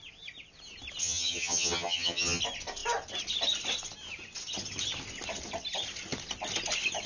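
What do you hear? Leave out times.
Chicks calling without a break, many short, high peeps and chirps overlapping one another.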